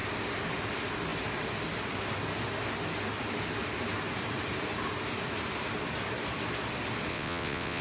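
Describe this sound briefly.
MAN Roland 306 HOB six-colour perfecting sheetfed offset press running: a loud, steady mechanical clatter of the printing units.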